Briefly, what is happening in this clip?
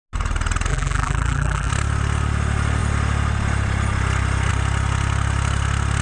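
Lindner 1600A tractor's diesel engine running steadily, heard close to its upright exhaust stack.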